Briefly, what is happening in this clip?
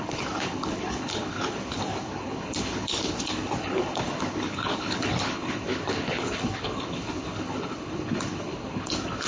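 A person chewing mouthfuls of shrimp masala curry and rice eaten by hand, with irregular sharp wet clicks and smacks.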